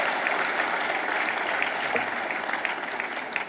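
Audience applauding, a steady patter of many hands clapping that slowly dies down toward the end.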